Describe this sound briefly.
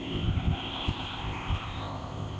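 2017 BMW R1200GS Adventure's 1170 cc boxer twin idling steadily through its stock exhaust silencer.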